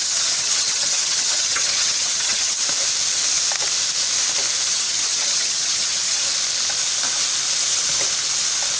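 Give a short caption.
Bird giblets (gizzards, hearts and livers) frying in hot oil with garlic and chili.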